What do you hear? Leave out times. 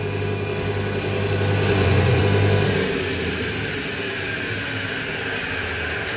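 Mini CNC wood lathe spindle running with a steady whine.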